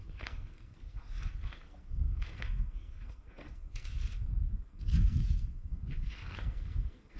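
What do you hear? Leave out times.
A wooden stick scratching lines and circles into a packed dirt floor in short, separate strokes, with shuffling footsteps on the dirt.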